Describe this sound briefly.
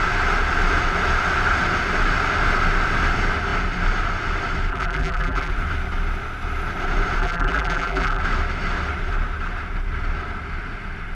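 Wind rushing over a helmet-mounted camera, with a Kawasaki Ninja 250's parallel-twin engine running beneath as the motorcycle rides along.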